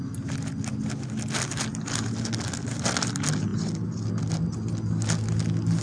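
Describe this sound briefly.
Small dog chewing a treat: irregular crunching, crinkling clicks over a steady low hum.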